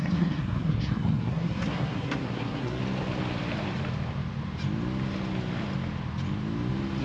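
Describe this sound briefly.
Side-by-side UTV engine revving under load as it climbs a rutted trail, the throttle rising and falling.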